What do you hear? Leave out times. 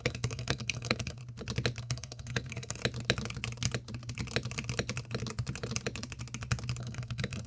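Continuous fast typing on a Keychron Q1 CNC-aluminium mechanical keyboard with its gasket mount feature taken out, a dense run of keystrokes with a few brief pauses.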